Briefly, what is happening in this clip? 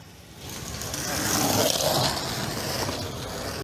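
Skateboard wheels rolling on concrete in a low rumble.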